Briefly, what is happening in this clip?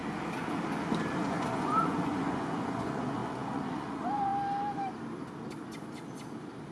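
A motor vehicle passing.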